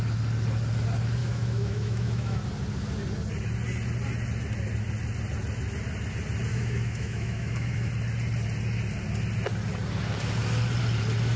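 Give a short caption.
Bugatti Veyron's 8.0-litre quad-turbocharged W16 engine idling steadily, a low, even drone.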